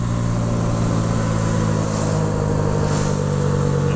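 Modified Honda Grom's small single-cylinder engine running steady at speed, with heavy wind rush over the microphone. The bike is slowing off the throttle from about 70 mph.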